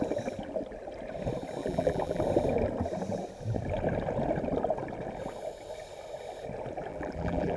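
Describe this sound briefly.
Scuba divers' regulators heard underwater in a pool: a continuous muffled rumble.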